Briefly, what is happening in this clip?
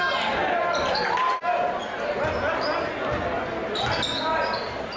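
Live basketball game sound echoing in a gymnasium: a ball dribbling on the hardwood floor under the voices of players and spectators. There are a few brief drop-outs where separate clips are joined.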